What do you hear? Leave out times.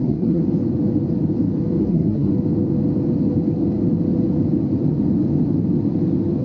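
Airbus A320 cabin noise in flight: a low, even rush of airflow and engine noise with a steady hum on top.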